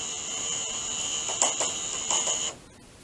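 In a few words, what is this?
blind motor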